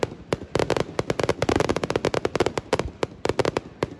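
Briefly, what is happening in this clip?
Aerial fireworks going off in a rapid barrage.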